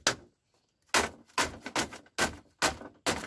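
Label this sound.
knocks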